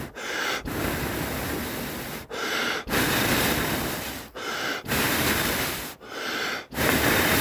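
A person blowing hard into a hand-held tinder bundle of lichen and wood shavings to bring a charcloth ember up to flame: four long blows, each followed by a quick gasping breath in, the blows rushing close on the microphone.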